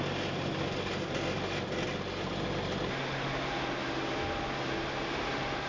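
John Deere 8960 tractor's big diesel engine idling steadily, warmed up after a cold start. Its deep low drone drops away about two and a half seconds in, leaving a steady hum.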